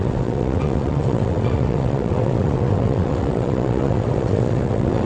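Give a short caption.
Steady low rumbling drone of an underground metro station's machinery, unchanged throughout, with a faint steady tone above it and a few faint clicks.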